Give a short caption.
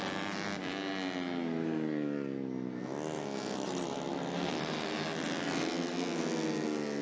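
Honda Astrea four-stroke racing motorcycles revving hard through a bend, the engine pitch rising and falling repeatedly as the bikes pass and shift, with more than one engine heard at once.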